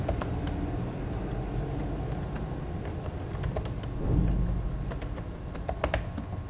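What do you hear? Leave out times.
Computer keyboard typing: irregular runs of keystrokes as words are entered into a spreadsheet, over a low steady background rumble.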